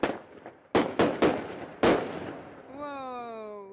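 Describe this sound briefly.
Fireworks going off shot after shot.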